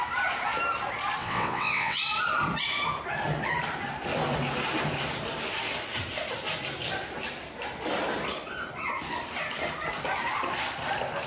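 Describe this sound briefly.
Very young puppies whimpering and yipping in short high-pitched cries.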